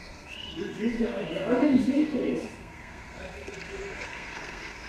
Lamorinierestraat, Antwerp, Belgium - Discussion on Pesach liturgy in Corona-crisis
Orthodox Jews discuss how to proceed with singing the liturgy during the Corona-crisis, with 10 men spread over gardens and balconies.
Vlaanderen, België - Belgique - Belgien, 9 April